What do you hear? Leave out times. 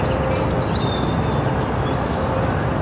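Diesel engine of a slowly approaching CN freight locomotive running, a steady low drone.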